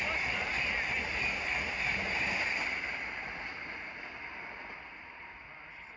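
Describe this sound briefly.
A TGV high-speed train passing straight through the station at speed.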